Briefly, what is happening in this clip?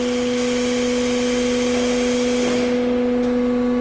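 Wind turbine hub turner's drive running as it rotates the hub.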